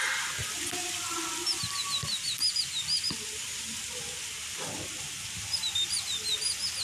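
Small birds chirping faintly in quick runs of short, high, hooked chirps, one run about one and a half to three and a half seconds in and another near the end. A brief distant call is heard near the start.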